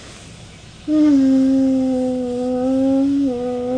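A voice humming one long, steady note that starts about a second in and dips slightly in pitch near the end.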